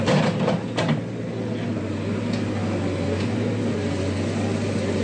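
Diesel engine of a JCB backhoe loader running steadily while its bucket works, with a few short knocks in the first second.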